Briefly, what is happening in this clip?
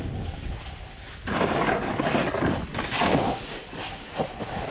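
Wind noise on the camera microphone and a snowboard's edge scraping over packed snow, surging and easing with the turns.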